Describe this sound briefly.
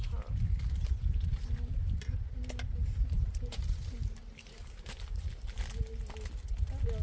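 Low rumble of wind on the microphone, with a few light clinks of a metal ladle stirring a cooking pot over a wood fire, and faint distant voices.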